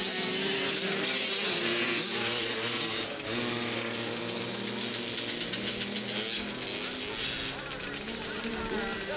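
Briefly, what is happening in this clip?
Several small two-stroke 65 cc youth motocross bikes racing through a corner, their engines revving up and down over one another as they pass, with no let-up.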